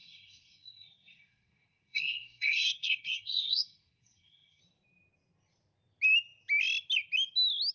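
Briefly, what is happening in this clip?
Male oriental magpie-robin singing.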